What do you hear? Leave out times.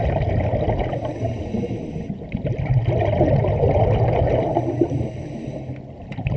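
Scuba regulator breathing heard underwater.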